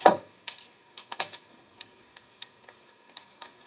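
Clicks and taps of an M3 hex driver and small screws being worked on a plywood plate. There is one sharp knock about a quarter second in, a few more clicks around a second in, then scattered lighter ticks.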